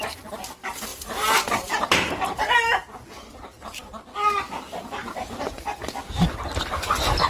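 Chickens clucking and squawking in several short, sharp calls, the flock stirred up by a dog loose in their enclosure. A scuffling noise builds near the end.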